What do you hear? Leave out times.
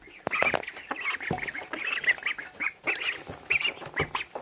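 A brood of Silver Appleyard, Welsh Harlequin and Rouen ducklings peeping while they eat peas from a dish, with many quick clicks and taps of bills against the dish and bedding.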